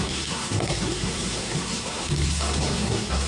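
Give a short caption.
Chopped garlic and red chili sizzling in hot oil in a wok.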